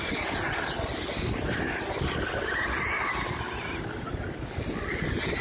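Several radio-controlled model cars lapping, their motors whining and rising and falling in pitch as they speed up and slow through the turns, over a low rumble of wind on the microphone.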